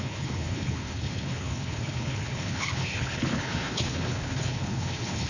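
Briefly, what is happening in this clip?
Metal spatula scraping and clanking against a steel wok, many sharp knocks throughout, as vegetables and instant noodles are stir-fried over a gas flame, with some sizzling and a steady low rumble underneath.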